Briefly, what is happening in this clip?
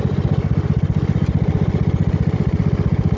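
Small motorbike engine running at a steady speed with an even, rapid pulsing beat.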